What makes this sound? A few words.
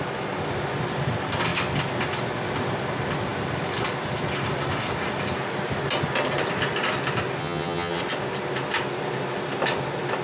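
impact driver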